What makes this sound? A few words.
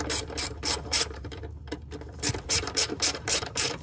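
ratchet wrench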